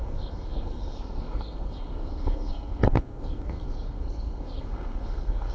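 Small birds chirping over and over, high and brief, over a steady low outdoor rumble. Two sharp knocks close together about three seconds in.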